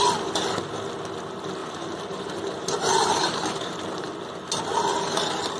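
Steel slotted spatula scraping and tapping against a metal pan as ground spices are stirred into chicken cooking in oil: a few sharp taps and two short scrapes, over a steady mechanical hum.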